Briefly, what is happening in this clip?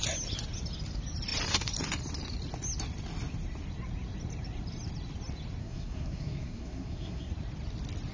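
Footsteps and rustling through dry grass and brush, coming in irregular crackly bursts over a steady low rumble.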